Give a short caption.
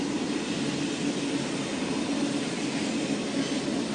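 CP Rail double-stack container freight train rolling past on a curve: the steady running noise of the cars on the rails.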